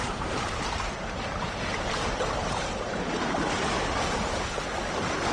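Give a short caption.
Sea water rushing and splashing along the bow of a moving sailboat, with wind on the microphone.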